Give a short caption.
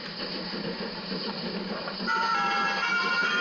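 Train running.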